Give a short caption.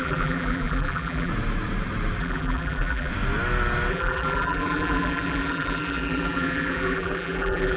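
Tomos 50 cc two-stroke racing moped engine at high revs, heard onboard over wind rush.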